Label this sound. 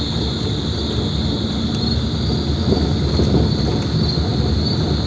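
vehicle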